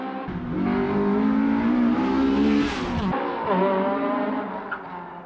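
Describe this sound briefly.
Honda Civic rally car's engine revving hard, the revs climbing and dropping again and again through gear changes and tight corners. It comes in several separate passes with abrupt breaks between them.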